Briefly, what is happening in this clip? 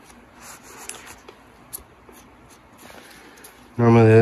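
Knife working on a lynx hide over a fleshing board: quiet scraping and small clicks as the hide is cut and handled around the head and ears.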